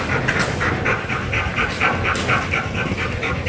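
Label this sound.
dog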